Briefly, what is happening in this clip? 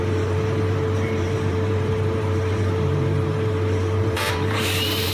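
Horizon BQ-270 perfect binder running with a steady motor hum.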